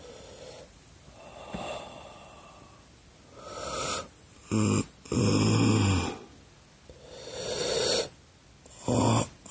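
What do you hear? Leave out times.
A person breathing heavily close to the microphone.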